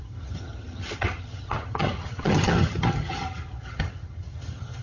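A pan of freshly baked buns turned out onto a kitchen countertop: a handful of dull knocks and thuds, the loudest cluster about two to three seconds in.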